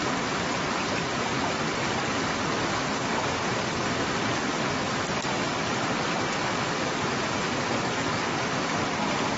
Borough of Colchester, UK - Thunderstorm Over Colchester
Thunderstorm recorded with Roland R44-e + USI Pro overnight(excerpt)
29 May 2017